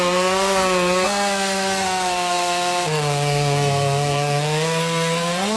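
Two-stroke chainsaw cutting down through an upright log under load; about three seconds in the engine pitch drops lower as it works harder in the cut. Near the end the revs rise as the cut-off slab falls free, then the sound cuts off suddenly. The short-toothed chain has hit dirt and cuts slow and rough.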